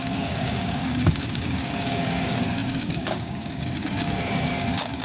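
Shark Navigator upright vacuum running over carpet with the brushroll on: a steady motor drone with a thin whine, broken by a few sharp clicks and crackles, the loudest about a second in.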